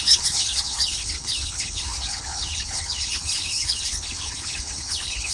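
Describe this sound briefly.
Weaver birds chattering and buzzing at their colony: a dense, steady high chatter.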